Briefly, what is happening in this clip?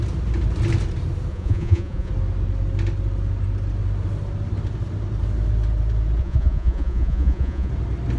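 Inside a moving London double-decker bus: a steady low rumble of engine and road.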